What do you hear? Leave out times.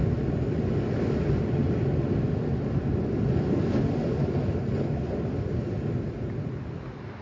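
Sea surf washing on the shore, mixed with wind rumbling on the microphone.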